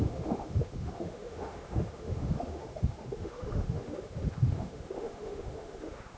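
Wind buffeting the microphone in uneven gusts over the wash of water along a sailing yacht's hull as it moves under way.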